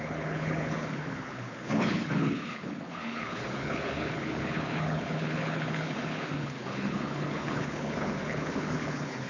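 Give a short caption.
John Deere 544 wheel loader's diesel engine running at varying revs.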